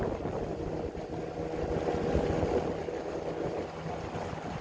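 Small boat's motor running steadily as the boat travels along a river, a constant drone with a low rumble, and wind buffeting the microphone.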